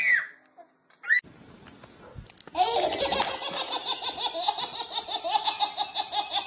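Baby laughing hysterically: a long string of quick belly laughs, about five a second, starting just under two and a half seconds in and running almost to the end. Just before it, near the start, a toddler gives a short high squeal.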